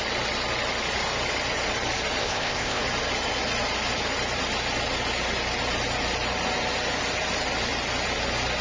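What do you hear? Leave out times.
Bandsaw mill running and sawing lengthwise through a teak log, a steady hiss of the blade in the wood over the machine's motor noise.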